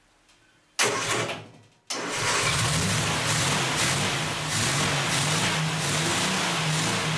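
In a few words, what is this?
car engine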